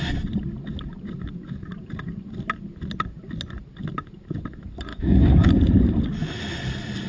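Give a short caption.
Scuba diver's regulator breathing underwater.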